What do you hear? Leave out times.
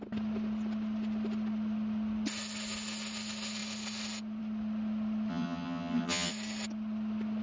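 Arc welding on a steel truck frame.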